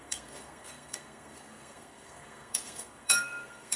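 Metal spoons clinking and scraping against a glass mixing bowl as chopped-vegetable sandwich filling is stirred. Scattered clinks, with the loudest about three seconds in ringing briefly.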